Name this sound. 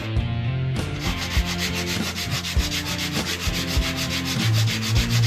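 sandpaper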